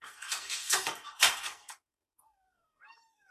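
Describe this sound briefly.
Young kittens mewing again and again in short, high calls that rise and fall, begging while their food is being prepared.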